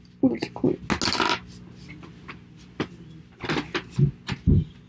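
Handling and movement noises: a clatter of small knocks and clicks with a brief loud rustle about a second in, then a few more knocks near the end, as a person gets up from a desk chair.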